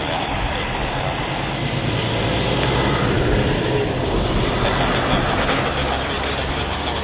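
Jet airliner engines running, a steady rumble with a faint high whine that rises and falls around the middle.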